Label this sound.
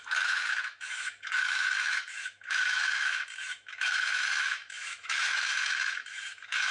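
wind-up toy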